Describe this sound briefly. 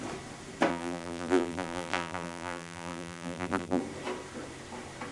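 Bead roller's steel die rolling a bead into bare aluminum sheet, metal on metal: faint rubbing and creaking of the sheet as it feeds through, with scattered clicks and knocks.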